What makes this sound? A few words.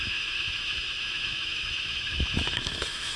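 background noise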